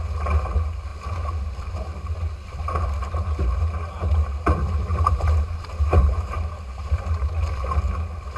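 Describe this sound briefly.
Small trimaran sailing at speed: water rushing and splashing past the bows, with irregular slaps from the hulls hitting chop, over a steady rumble of wind on the microphone.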